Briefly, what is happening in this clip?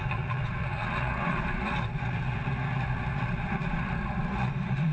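Hot hatch race car's engine heard from inside the stripped-out cabin, running at steady moderate revs with road and wind noise.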